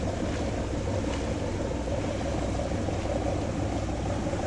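Motorboat engine running steadily at slow speed, a low hum with an even hiss over it.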